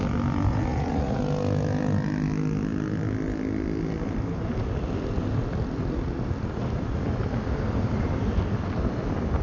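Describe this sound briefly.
Steady wind and road noise from a moving motorcycle, heard from the rider's seat.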